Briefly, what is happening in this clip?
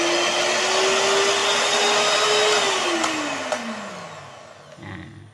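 Miyako electric hand mixer running with its wire whisk beaters spinning in the air, the motor's whine rising slowly in pitch.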